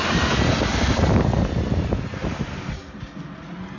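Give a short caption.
Autocar ACX garbage truck with a New Way Roto PAC automated side-loader body running, with sharp knocks as its arm grabs and empties curbside carts. Later comes a loud hiss of the air brakes and the truck pulling away.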